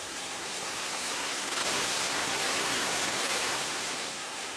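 Wind rushing, a steady hiss that swells suddenly a little under two seconds in and eases off near the end.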